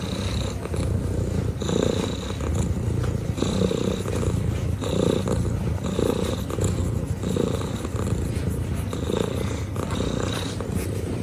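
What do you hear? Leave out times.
Tuxedo cat purring steadily while being stroked on the head and chin.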